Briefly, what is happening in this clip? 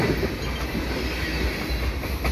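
Freight train cars rolling past at close range, a continuous rumble with runs of rhythmic clickety-clack as wheelsets cross rail joints.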